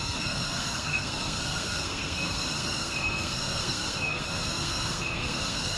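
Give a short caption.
Dense jungle insect chorus at daybreak.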